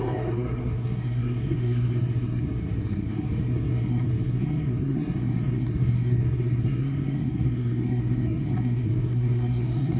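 Approaching diesel freight locomotive: its engine runs with a steady low drone, and its air horn sounds a chord of several tones until about half a second in, breaks off, then sounds again near the end.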